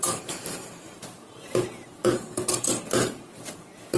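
Scissors snipping the corners of a stitched fabric piece: a series of short, crisp snips, several in quick succession in the middle and one more near the end. The corners of the seam are being clipped close to the stitching.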